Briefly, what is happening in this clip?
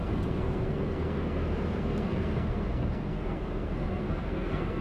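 Steady low rumble of a vehicle engine running.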